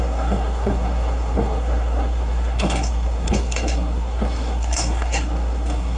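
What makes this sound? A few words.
patient lift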